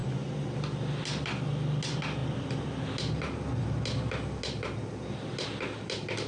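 Plastic mode button on a star-and-moon night-light projector being clicked over and over, the clicks often coming in quick pairs as it is pressed and released, switching the projector between its colour modes. A faint low hum runs underneath.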